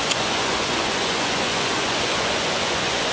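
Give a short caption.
Steady rush of a mountain valley stream.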